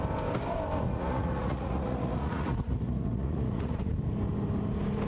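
Engine of a V-drive flat-bottom speed boat running at speed, loud and steady, with wind and water rushing past the open cockpit.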